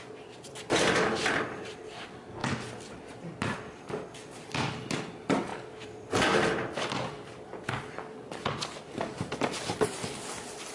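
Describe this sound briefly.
Basketball bouncing on concrete and banging off a small wall-mounted backboard and rim: a string of sharp thuds and knocks.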